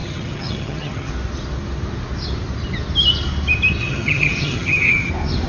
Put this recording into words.
Пение птиц, насекомые. Звуки производства и утренний шум улицы